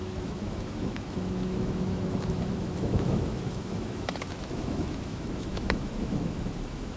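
Thunderstorm: steady rain with low rolling thunder, and a few sharp clicks about four and five and a half seconds in.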